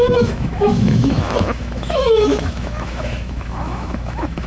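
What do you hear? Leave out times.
Newborn puppies squealing.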